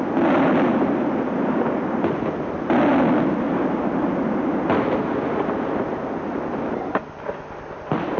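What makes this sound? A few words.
fireworks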